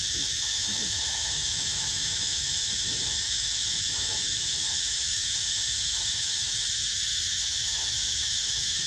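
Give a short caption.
Steady, high-pitched chorus of forest insects that runs on without a break.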